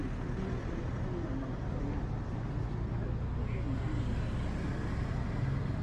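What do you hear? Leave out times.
Busy street ambience: steady traffic noise with scattered voices of passersby.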